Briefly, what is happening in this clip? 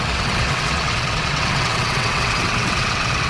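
Heavy diesel engines of a John Deere 7710 tractor and a CAT 966H wheel loader running steadily as the machines move over the site.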